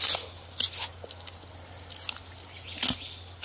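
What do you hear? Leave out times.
Knife slicing and hide being pulled away as a black bear's head is skinned: scattered short crackling and tearing sounds.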